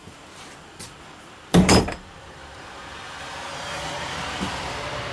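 A loud, sharp double knock about one and a half seconds in, followed by a hiss that slowly swells and then fades.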